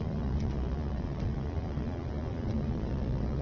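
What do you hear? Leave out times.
Steady, loud machinery drone of a running waste LDPE film washing and pelletizing line, with a constant low hum and a few faint ticks.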